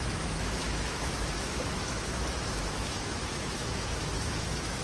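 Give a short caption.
Torrential rain pouring down steadily in a dense, even hiss on pavement and trees, black-rainstorm intensity.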